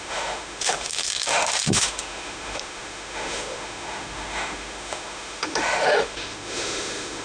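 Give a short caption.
Kitchen sounds: water running into a stainless steel sink amid scattered knocks and clinks of crockery.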